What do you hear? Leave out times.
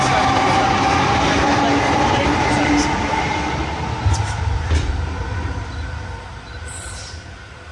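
Double-deck electric suburban train passing on the adjacent track.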